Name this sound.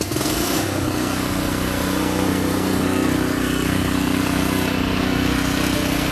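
generator engine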